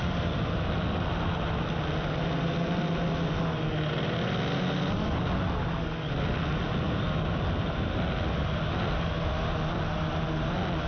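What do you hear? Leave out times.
Quadcopter drone's electric motors and propellers buzzing steadily, heard up close from the camera carried on the drone, the pitch wavering slightly as it manoeuvres.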